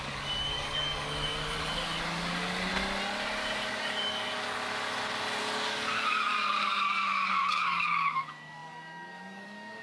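A car doing a burnout: the engine revs hard while a spinning tyre squeals on the asphalt. The squeal is loudest in its last two seconds and cuts off suddenly about eight seconds in.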